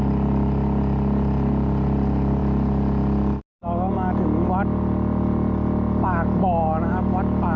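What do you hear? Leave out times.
Suzuki 2.5 hp outboard motor running steadily, pushing a small boat along at cruising speed.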